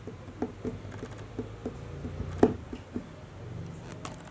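Newborn kittens suckling at their mother: soft, wet smacking clicks, a few a second, with one louder click about two and a half seconds in.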